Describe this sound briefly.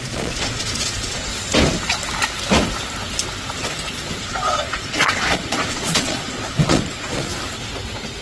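Irregular knocks and clicks from handling objects.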